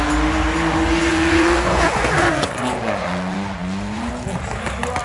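Drift car engine revving hard with tyres squealing. The revs climb, drop about two and a half seconds in, then rise again.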